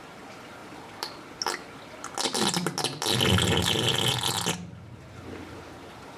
Volmerange-les-Mines, France - The whoopee pipe
In an underground mine, very far from everything, a whoopee pipe. Water is entering into the pipe and sometimes, air is getting out. This makes liquid farts. The bip you can ear is because we have to control air, this is mandatory because these places are dangerous.
26 May 2015